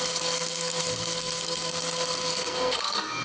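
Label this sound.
welding arc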